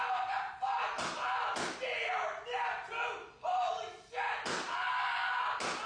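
A high-pitched voice crying out and yelping, with three sharp hit sounds: two close together about a second in, and one more near the end.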